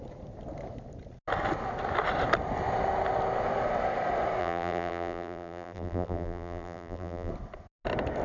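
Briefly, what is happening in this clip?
Lada Niva 4x4 engine revving hard as it ploughs through deep snow, the pitch rising and falling, with wind on the microphone.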